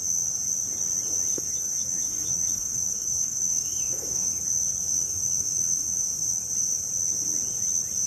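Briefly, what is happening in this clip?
Insect chorus, steady and high-pitched, made of several even shrill tones.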